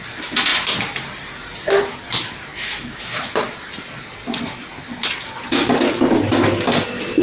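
A metal spoon clicking against a plastic mixing bowl while raw egg with chopped tomato and onion is stirred, in irregular knocks that come faster and closer together near the end.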